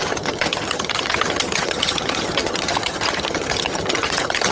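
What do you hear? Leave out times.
Wood fire crackling in a fireplace: frequent, irregular sharp pops and snaps from the burning logs and embers over a soft hiss.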